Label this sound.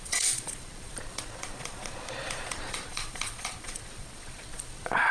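leather punch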